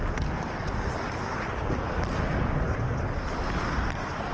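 Ice skate blades scraping and carving on the ice, with wind on a helmet-mounted camera microphone and a few sharp clicks.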